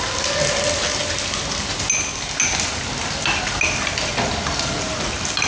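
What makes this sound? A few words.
spoon and cup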